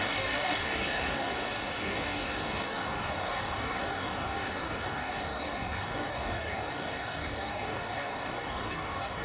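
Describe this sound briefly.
An emergency-vehicle siren wailing.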